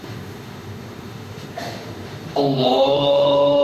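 A man's voice chanting in Arabic over a loudspeaker, starting suddenly about two and a half seconds in and holding one long note. Before it there is only the low murmur of the hall.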